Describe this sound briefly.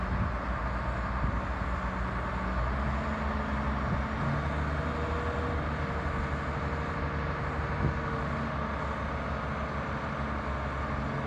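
Caterpillar 966F Series II wheel loader's six-cylinder turbodiesel engine running steadily, its pitch stepping up and down a few times while the bucket is raised and lowered.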